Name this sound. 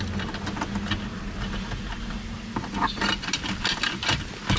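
scan tool connector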